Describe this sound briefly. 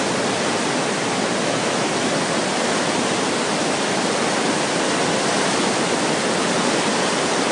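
River in flood: fast, muddy water rushing past in a steady, unbroken roar.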